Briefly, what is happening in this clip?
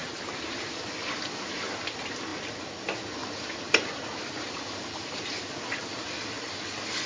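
A chicken karahi curry sizzles and bubbles in a wide metal pan on a gas burner as the yogurt's water cooks off. A spoon scrapes and knocks against the pan now and then.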